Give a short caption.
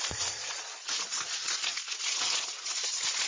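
A padded paper mailer is torn and pulled open by hand.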